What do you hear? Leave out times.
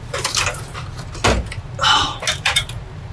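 Clicks and a heavy clunk of metal and plastic as the Alienware Aurora's hinged power-supply cage is swung up out of the case.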